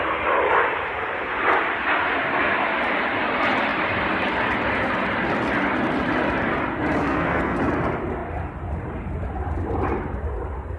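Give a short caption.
Airplane flying overhead.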